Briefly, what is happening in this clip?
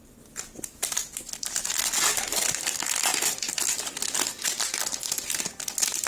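Pokémon TCG Fusion Strike booster pack's foil wrapper crinkling and tearing as it is pulled open by hand.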